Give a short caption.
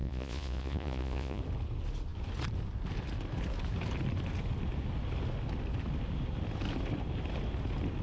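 Mountain bike riding down a dry dirt trail at speed: wind buffets the microphone over a steady rumble of the tyres.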